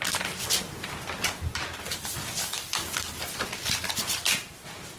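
Irregular light clicks and rustles of small objects being handled, with a few sharper taps.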